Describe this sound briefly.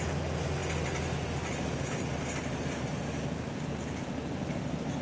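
Loaded log truck and trailer driving past, its diesel engine running steadily under load with tyre noise on the road.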